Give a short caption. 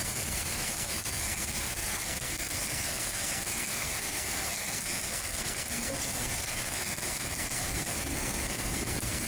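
Steady rain falling on puddled ground and a shallow sheet of muddy runoff, an even hiss.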